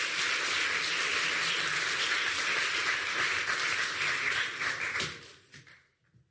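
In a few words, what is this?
applause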